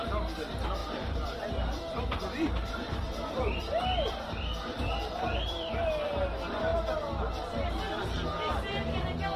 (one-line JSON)
{"title": "2 carroça. portugal-spain border (A.Mainenti)", "latitude": "40.61", "longitude": "-6.84", "altitude": "767", "timezone": "Europe/Berlin"}